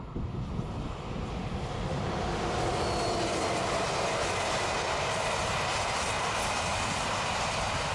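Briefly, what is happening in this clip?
ICE high-speed electric train passing at speed.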